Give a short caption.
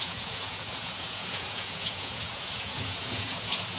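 Stuffed bitter gourds sizzling steadily in hot mustard oil in a pan, with a few light clicks of a spatula as they are turned.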